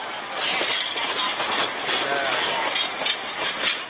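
Ride noise from a moving narrow-gauge train's passenger car: a steady rushing rumble of wheels on rail, with scattered clicks as the wheels run over the track.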